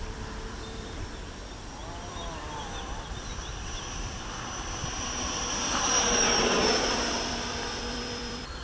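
Electric ducted fan of a small RC Mirage jet (a 12-blade 64 mm rotor on a brushless motor) giving a thin, high-pitched whine that swells to its loudest about six and a half seconds in, dipping slightly in pitch as the jet passes, then fading.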